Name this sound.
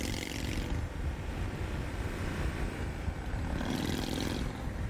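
motorcycle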